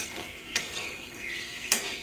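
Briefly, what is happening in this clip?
Flat metal spatula stirring and scraping vegetables around a kadhai, in clusters of quick scrapes with occasional sharp knocks of the spatula against the pan, over a low frying sizzle.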